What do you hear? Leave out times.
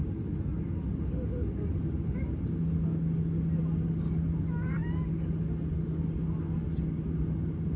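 Boeing 737-800 cabin noise while taxiing: a steady low rumble and hum from the engines at idle.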